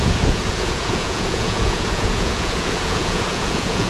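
Steady rushing noise of flowing river water, with wind buffeting the microphone in low rumbling gusts, strongest near the start.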